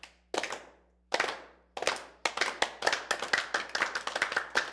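A small group doing a slow clap: a few single hand claps spaced well apart, then about two seconds in the clapping quickens into fast, continuous applause.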